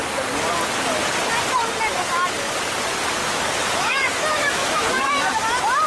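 Steady rush of flowing floodwater, with high voices calling out over it, most of them about three and a half seconds in.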